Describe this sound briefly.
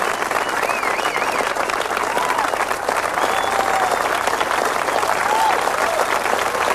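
Studio audience applauding, with a few scattered shouts.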